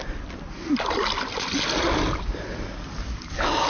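Hooked albino wels catfish thrashing at the water surface, splashing, loudest near the end.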